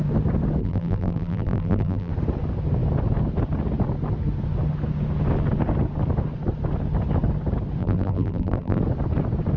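Wind buffeting the microphone and water rushing and slapping at the hull of a centre-console boat running fast on the plane, over the steady hum of its Mercury 225 outboard, which grows fainter about halfway through.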